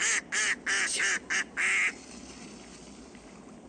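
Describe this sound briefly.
Live decoy duck, a mallard-type hen, quacking loudly: about five spaced quacks.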